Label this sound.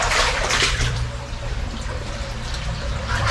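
footsteps in water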